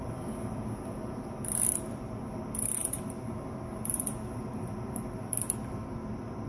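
Click-type torque wrench on a camshaft bearing cap nut, ratcheting in four short bursts of pawl clicks. A single sharp click comes near the end as the wrench breaks over at its 15 ft-lb setting.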